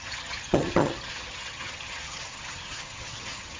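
Sliced onions frying in ghee in a wok over low-medium heat: a steady sizzle while a wooden spatula stirs them, with two louder strokes of the spatula against the pan about half a second in.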